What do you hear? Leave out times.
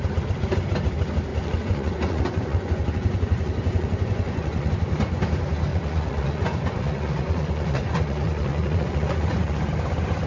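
Fairmont M19 railroad speeder running steadily down the track at speed, its engine firing in a fast, even beat, heard from inside the cab, with occasional sharp clicks from the wheels on the rails.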